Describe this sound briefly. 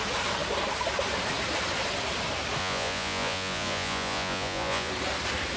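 Paddlewheels churning the water of a spirulina raceway pond: a steady rushing and splashing of water.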